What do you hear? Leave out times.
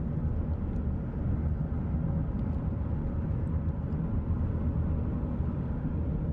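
Road noise of a moving car heard from inside the cabin.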